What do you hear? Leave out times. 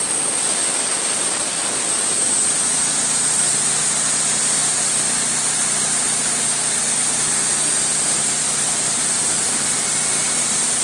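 Wood-Mizer portable bandsaw mill sawing a Western redcedar log: its Kohler engine runs steadily under load while the band blade cuts, with a high steady whine over the engine.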